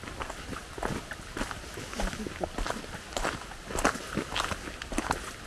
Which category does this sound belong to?
Soundscapes > Nature